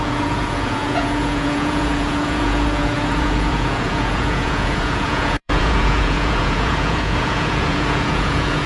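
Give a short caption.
Ship's engine-room machinery running: a steady, loud drone with a low rumble and several steady hum tones.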